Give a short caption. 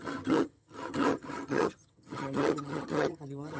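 Handsaw cutting through a board with quick back-and-forth rasping strokes.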